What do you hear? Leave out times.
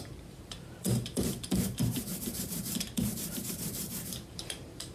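Rubber brayer rolling printing ink back and forth over an engraved plastic (HIPS) block.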